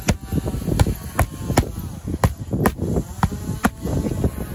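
Hammer driving roofing nails into architectural asphalt shingles: a run of sharp strikes, about two a second and unevenly spaced.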